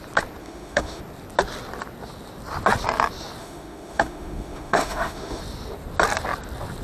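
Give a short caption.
Ice chisel chopping into thin lake ice.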